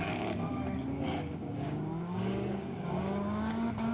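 Off-road competition vehicle's engine revving hard under load. Its pitch wavers up and down at first, then climbs steadily through the second half.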